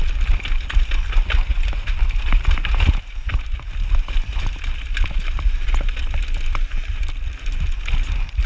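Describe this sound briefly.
Orange Five full-suspension mountain bike ridden fast down a loose, rocky slate trail: tyres crunching over stones, with frequent sharp rattles and knocks from the bike over the rough ground and a constant low rumble of wind on the chest-mounted camera's microphone.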